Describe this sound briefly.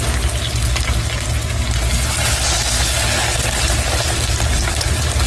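Gloved hands squishing and shaping a shrimp mixture in a stainless steel bowl, with a few clicks against the bowl.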